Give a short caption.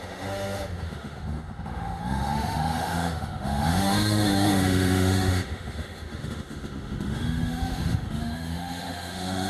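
Small youth quad's engine being ridden, revving up and easing off again and again, its pitch rising with each burst of throttle and dropping back between them.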